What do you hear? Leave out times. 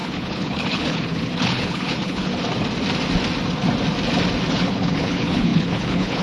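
Heavy rain mixed with a little hail drumming on a vehicle's roof and windshield, heard from inside the cabin, with scattered sharp ticks of impacts and the engine's steady hum underneath.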